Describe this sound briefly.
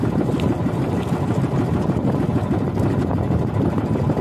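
Small outrigger boat's engine running steadily under way, with water rushing past the hull.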